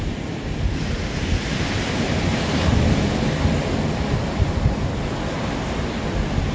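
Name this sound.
ocean waves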